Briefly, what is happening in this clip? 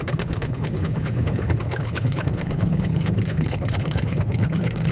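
Steady traffic and idling-engine noise from a busy street, with plastic crinkling close by as cut fruit is packed into a plastic bag by a gloved hand.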